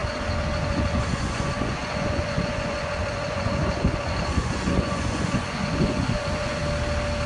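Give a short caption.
Forklift engine running steadily under load as it lowers a catamaran boat.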